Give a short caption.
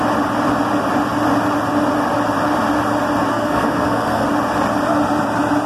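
Heavy crawler drill rig's machinery running steadily: a continuous loud mechanical drone with a steady hum tone that holds unchanged throughout.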